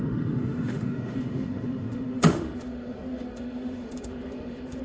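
Pellet grill lid shut with a single sharp metal clank about two and a half seconds in, over a steady low hum.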